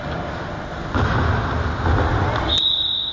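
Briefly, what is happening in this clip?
Echoing indoor sports-hall noise during a handball game.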